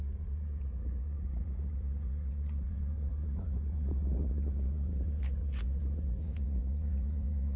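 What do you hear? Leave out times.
Nissan 370Z's 3.7-litre V6 running with a deep, steady exhaust note as the car pulls away at low speed.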